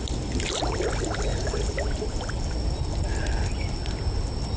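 Shallow muddy water splashing and trickling as someone wades through it, with a few sharper small splashes in the first two seconds.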